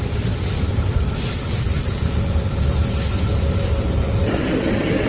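Hot dogs sizzling as they sear in a frying pan on a butane camp stove: a steady high hiss that grows louder about one and a half seconds in and drops back near the end.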